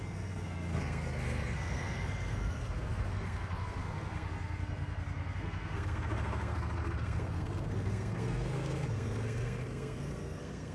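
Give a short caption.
2018 Honda Africa Twin Adventure Sports' parallel-twin engine running as the motorcycle rides along.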